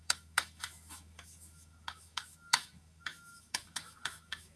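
Chalk tapping and scratching on a blackboard during writing: a string of faint, sharp, irregular clicks over a low steady hum.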